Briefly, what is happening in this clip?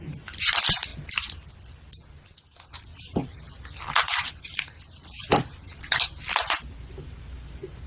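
Hands squeezing and pressing slime, making irregular crackling and popping in clusters with short pauses between.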